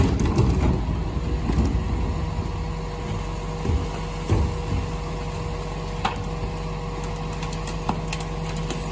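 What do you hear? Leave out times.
Rear-loading garbage truck's diesel engine idling steadily while its bin lifter empties and lowers a large wheelie bin.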